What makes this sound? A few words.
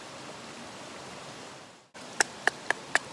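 stream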